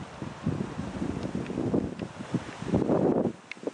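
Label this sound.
wind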